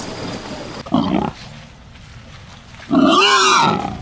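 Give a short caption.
A run of different animal calls, one after another.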